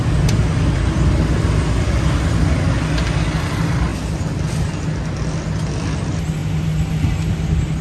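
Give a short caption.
Roadside street-food stall ambience: a steady traffic rumble under background voices.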